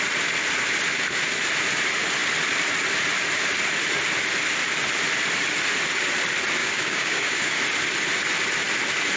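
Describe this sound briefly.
Small waterfall pouring down a rock face and splashing into a shallow pool: a steady, unbroken rushing hiss of falling water.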